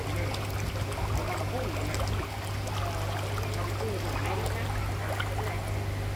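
Water trickling and splashing into koi tanks, over a steady low hum.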